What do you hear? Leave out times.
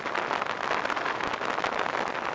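Steady rushing wind and road noise picked up by a camera mounted on a moving ATV, an even hiss with no distinct engine note.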